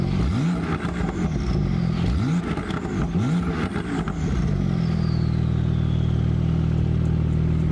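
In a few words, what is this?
car exhaust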